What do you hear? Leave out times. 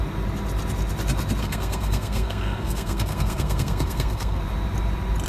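Small clicks, taps and rubbing from an iPhone 7 logic board and tools being handled on a workbench, a few taps louder than the rest. Under them a steady low electrical hum with a faint high whine.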